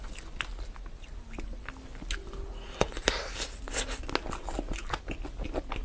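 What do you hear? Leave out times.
Close-miked eating of a soft mousse cake: wet chewing, lip smacks and many short clicky bites throughout.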